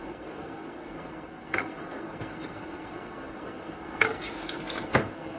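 Plastic popsicle mold and frozen ice-cream bar being handled: a few short knocks and clicks, about one and a half seconds in and twice near the end, as the bar is pulled out of the mold and set on a plate, over a low steady background hum.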